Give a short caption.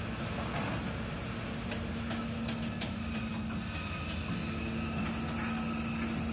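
CAT 320C hydraulic excavator's diesel engine running steadily under working load, with a whine that comes and goes as it digs and swings.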